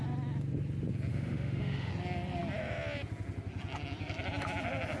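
Sheep bleating several times, each call wavering in pitch, over a low steady rumble.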